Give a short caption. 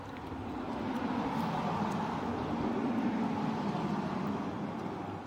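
A car passing by.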